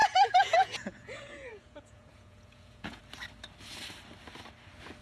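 A high voice giving a quick run of about six short, rising-and-falling yelps in the first second, then one lower falling cry, after which there are only faint outdoor sounds.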